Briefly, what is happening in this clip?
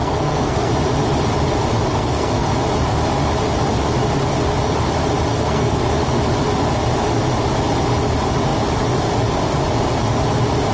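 Boeing 737 takeoff heard from inside the main wheel well.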